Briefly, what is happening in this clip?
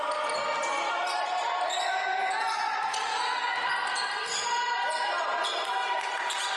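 Basketball game sound in a large hall: the ball bouncing on the wooden court amid players and bench calling out, the voices indistinct.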